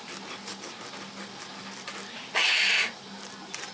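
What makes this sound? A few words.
bread knife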